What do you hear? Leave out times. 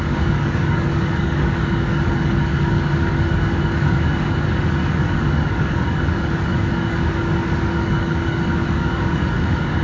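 Jet airliner cabin noise while taxiing with the engines at idle: a steady low rumble with a constant hum and a few faint steady whining tones above it.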